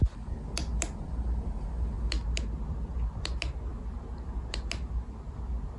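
Buttons on a Dr. Well handheld low-frequency massager controller clicking as they are pressed, four double clicks about a second and a half apart while the intensity is stepped up. A single low thump comes just before the first click.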